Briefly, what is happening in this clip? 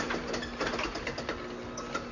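Chamberlain RJO20 jackshaft garage door opener running through its first programming cycle, its motor giving a steady hum while the sectional door rattles and clicks as it is raised along its tracks.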